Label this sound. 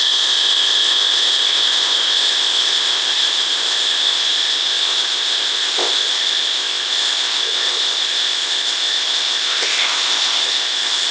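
hiss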